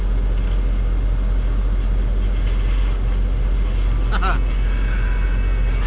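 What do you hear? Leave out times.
Heavy truck's engine running, heard inside the cab as a steady low rumble.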